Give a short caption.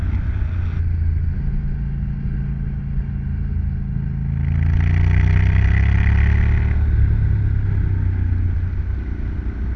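Motorcycle engine running at road speed, its revs rising and falling through the bends, heard from close to the wheel with road noise.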